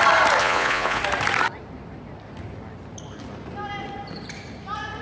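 Spectators in a gymnasium cheering and clapping, loud for about two seconds and then cutting off suddenly. After that it is quieter, with scattered voices and a few knocks of a ball bouncing on the gym floor before a serve.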